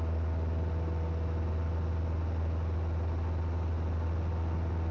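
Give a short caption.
Cessna 172N's four-cylinder Lycoming piston engine and propeller droning steadily, heard from inside the cabin, at full power in the climb.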